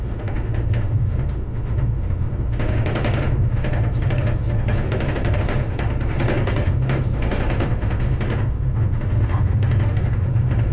in a train near Hanau, Deutschland - drones and rattling things
in an ICE train from Berlin to Frankfurt, multiple things rattling and vibrating, engine drones. (Olympus LS5, EM172 binaurals)
21 January, 16:00